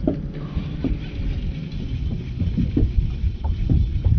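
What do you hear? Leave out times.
Small waves slapping against a bass boat's hull as a low, uneven rumble, with scattered light knocks.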